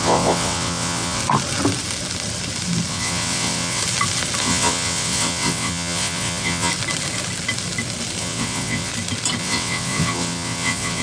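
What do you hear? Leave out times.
Gopchang pieces frying and sizzling in oil in an enamelled cast-iron pan, stirred with a wooden spoon that knocks against the pan now and then.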